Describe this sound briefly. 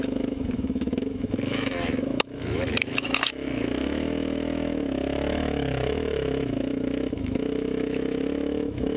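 Dirt bike engine running hard along a trail, its revs rising and falling with the throttle.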